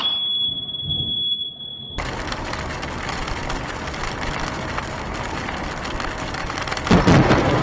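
Heavy rain and thunderstorm noise heard from inside a car, very loud and flattened as a dashcam records it. A louder crash of thunder from a close lightning strike starts near the end. Before a sudden cut about two seconds in, there is quieter rumbling with a steady high whine and a single click.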